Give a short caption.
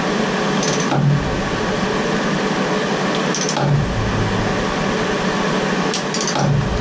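Torque wrench clicking as the intake manifold bolts on a Ford 289 V8 reach 19 foot-pounds.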